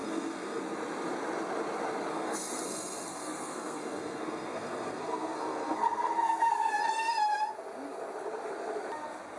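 A First Great Western Class 150 diesel multiple unit running past close alongside the platform, its wheels rumbling on the rails. There is a short burst of hiss about two seconds in, and a high, wavering metallic squeal for about a second and a half just past the middle, the loudest part.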